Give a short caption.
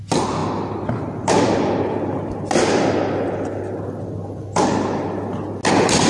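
Tennis ball struck by rackets and bouncing on an indoor carpet court during a rally.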